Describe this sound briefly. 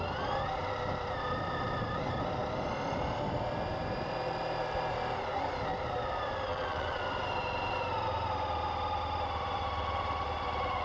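Motorcycle engine running under way.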